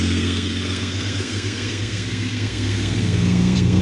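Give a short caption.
Historic rally car engines revving and accelerating as cars pass one after another on a snowy special stage, the engine pitch rising and falling with each gear and throttle change.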